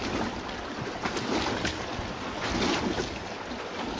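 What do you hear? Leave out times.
River water splashing and lapping around an inflatable raft's pontoons, with paddle strokes and wind buffeting the microphone.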